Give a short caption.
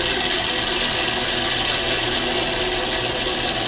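1930s Marx Dare Devil Flyer wind-up tin toy airplane released: a click.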